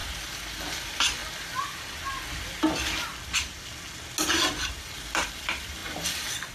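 A spoon stirring ground turkey in a frying pan, with irregular scrapes and knocks of the spoon against the pan over a faint sizzle of the meat cooking on the gas flame.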